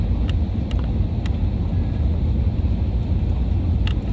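Steady low rumble of airliner cabin noise inside an Airbus A321 in flight, with a few faint clicks.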